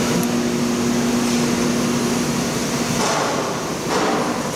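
Steady hum and hiss of workshop machinery running, with a low steady tone under it. Two short swells of louder noise come about three and four seconds in.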